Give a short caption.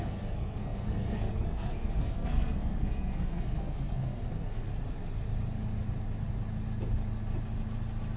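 Car engine running steadily with a low hum, heard from inside the car.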